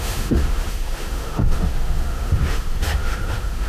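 Three soft, low thumps about a second apart, footsteps on the floor of a van under conversion. Faint light clicks and rustles come in the second half.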